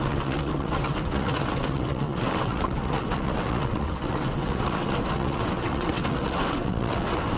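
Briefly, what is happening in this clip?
Subaru Impreza WRX STI rally car's turbocharged flat-four engine running hard at racing speed, heard from inside the cabin, its pitch rising and falling through the run. Over it there is a dense, steady rush of tyre and road noise.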